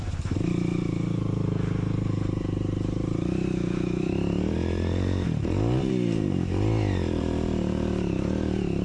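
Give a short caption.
Dirt bike engine running as it is ridden over a muddy track.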